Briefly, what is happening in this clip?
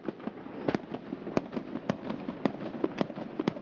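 Aerial fireworks bursting.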